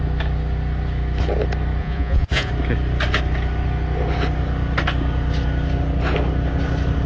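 Car running steadily with a low engine and road hum. There are a few faint ticks, and one sharp click about two and a half seconds in, just before a momentary dropout.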